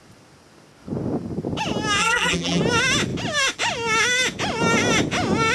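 Predator call sounding a wailing, quavering distress cry, several wavering cries in a row for about four seconds, used to lure coyotes.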